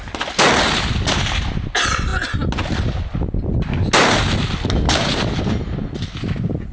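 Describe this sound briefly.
Rifle shots fired again and again at irregular intervals, some in quick strings. Each is a sharp crack with a short echoing tail.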